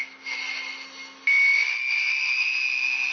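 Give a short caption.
Small wood lathe spinning a wooden spindle blank while a carbide-insert cutter in a tool post turns it: a steady motor hum under a scraping, hissing cut.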